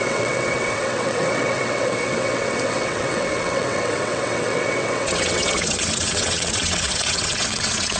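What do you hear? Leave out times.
A carpet extraction machine runs with a steady hum and a thin high whine.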